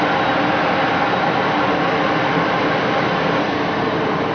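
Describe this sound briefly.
Axelson engine lathe's geared headstock running steadily at speed, with a large faceplate spinning on the spindle and no cutting under way: an even gear-and-motor whir made up of several steady tones.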